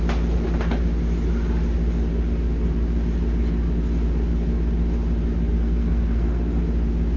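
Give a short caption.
Steady low hum of a wall-mounted air conditioner running.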